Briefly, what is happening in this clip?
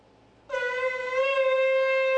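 A shofar (ram's horn) is sounded in a series of long blasts, part of a set of seven.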